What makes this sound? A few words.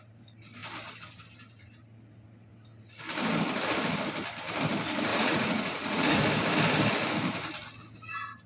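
plastic bag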